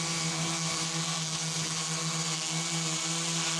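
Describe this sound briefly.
Multirotor camera drone's motors and propellers humming steadily at one pitch in flight, picked up close by the drone's own camera.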